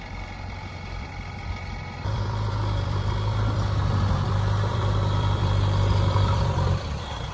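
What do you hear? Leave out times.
Diesel engine of a JCB Eco Excellence backhoe loader running steadily at work.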